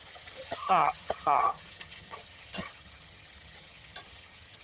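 Sliced ivy gourd frying in hot oil in a metal kadai with a steady sizzle while a steel ladle stirs and scrapes it, clinking against the pan a few times. Two brief wavering high-pitched sounds between one and two seconds in are the loudest moments.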